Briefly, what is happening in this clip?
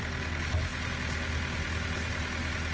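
Sailboat's engine running steadily at low revs.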